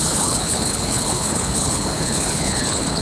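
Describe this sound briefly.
Outdoor ambience: insects chirring in one steady high-pitched tone, over a low even background hiss.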